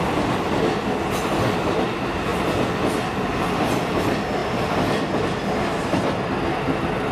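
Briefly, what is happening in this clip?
Japanese level-crossing bell ringing steadily.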